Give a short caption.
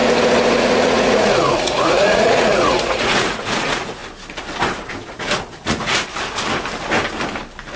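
Electric sewing machine run from its foot pedal, stitching heavy tarp.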